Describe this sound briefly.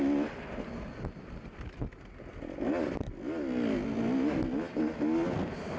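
Beta 250RR two-stroke enduro motorcycle engine revving up and down while being ridden, its pitch rising and falling with the throttle. A few sharp knocks break in.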